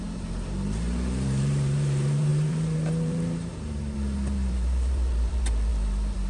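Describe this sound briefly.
Jeep Wrangler engine revving up and falling back again and again as it works over off-road terrain.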